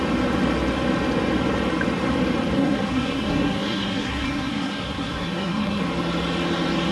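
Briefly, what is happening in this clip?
Bombardier Dash 8 Q400 turboprop engines and propellers running at taxi power: a steady drone of many even tones.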